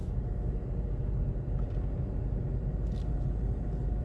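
A steady low rumble of outdoor background noise with no clear events.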